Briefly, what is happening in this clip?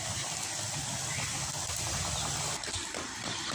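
Small open wood cooking fire being fed with dry sticks.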